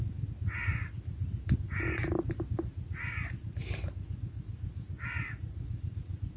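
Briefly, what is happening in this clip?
A bird calling over and over.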